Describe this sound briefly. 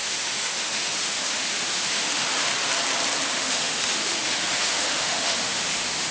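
Steady rain falling on bare soil.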